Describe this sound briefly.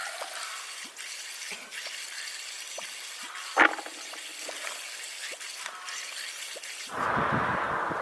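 Small dark rose hips rustling and clicking as they are scooped, rubbed between hands and let fall back into a plastic basin.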